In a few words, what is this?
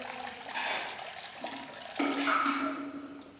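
pouring water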